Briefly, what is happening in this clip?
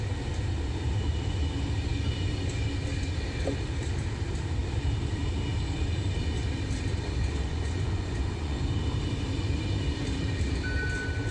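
Trenitalia E.464 electric locomotive and its Vivalto double-deck coaches passing on the rails: a steady low rumble of wheels on track.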